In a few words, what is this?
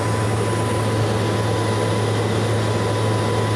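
aircraft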